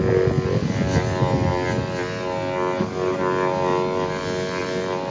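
Electric bench buffer running, its foam polishing pad spinning against a plastic headlight lens: a steady mechanical hum with rubbing noise, the hum cutting off abruptly near the end.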